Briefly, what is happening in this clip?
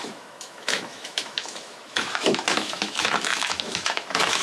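Plastic sheeting crinkling and rustling in irregular bursts as it is pulled about and cut.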